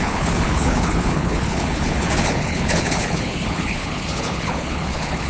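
Nissan Diesel tractor unit's diesel engine running as it pulls an empty flatbed semi-trailer past, with tyre and road noise, easing off a little as it moves away.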